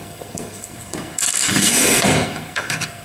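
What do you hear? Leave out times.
Screwdriver turning out small screws from the laser scanner unit's mount in a laser printer's metal chassis: faint scattered clicks and scrapes.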